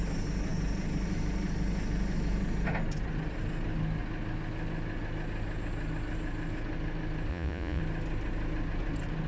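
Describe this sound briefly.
Engine idling steadily.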